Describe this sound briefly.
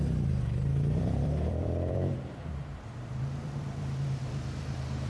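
Nissan Fairlady Z (Z31 300ZX) engine breathing through aftermarket headers and a one-off exhaust, idling with a steady deep note.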